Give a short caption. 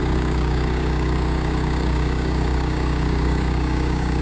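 Portable band sawmill's engine running steadily at speed while the saw head is pushed along a log.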